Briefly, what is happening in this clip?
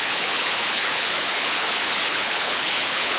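A faint low hum.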